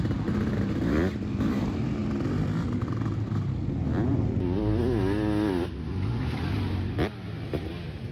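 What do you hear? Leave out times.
Motocross sidecar outfits racing past on a dirt track, their engines revving hard, with the pitch rising and falling as they take the corner.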